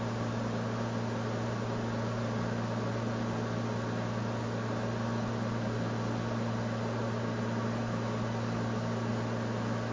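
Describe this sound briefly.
Steady low background hum with faint hiss, the kind of electrical or equipment hum picked up by a recording microphone.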